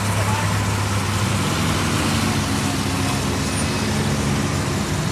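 A slow convoy of classic cars driving past, their engines running with a steady low hum over tyre and road noise.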